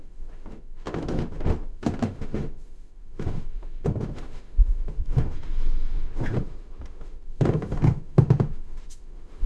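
Footsteps going down a flight of stairs and into a hallway: a run of dull thuds, irregularly spaced about half a second to a second apart.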